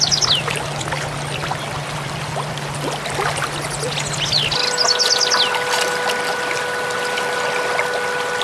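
White Java sparrow chirping: two short bursts of quick, high twittering notes, one at the start and another about four and a half seconds in.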